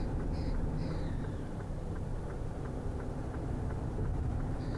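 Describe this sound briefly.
Car driving at speed: steady low road and engine noise.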